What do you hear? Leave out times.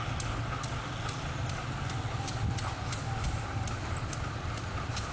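A CC 201-class diesel-electric locomotive's engine running at low throttle, a steady low drone, while it stands or creeps during shunting.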